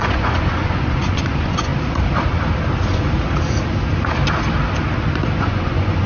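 Tennis rally on an indoor hard court: sharp pops of the ball off racket strings and court, about one every one to two seconds, the loudest about two seconds in. Under them runs a steady low hum from the air-supported dome's fans.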